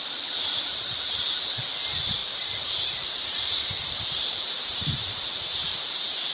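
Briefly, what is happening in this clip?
Steady, high-pitched insect chorus with a fast pulsing texture.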